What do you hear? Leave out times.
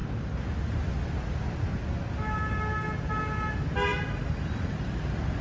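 Sleeper coaches' engines running as they pull out into traffic.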